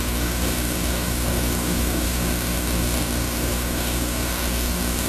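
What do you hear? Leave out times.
Steady electrical hum made of many evenly spaced tones, under a constant hiss.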